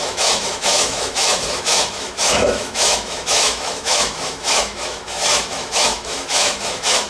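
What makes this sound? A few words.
grater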